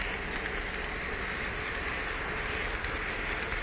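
N-scale model train running on Kato Unitrack, heard close up from a mini camera riding on it: a steady whirring, hissing rumble of motor and wheels on track.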